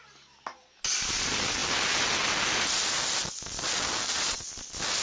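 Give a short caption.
Air blower blasting sawdust out of a wooden box.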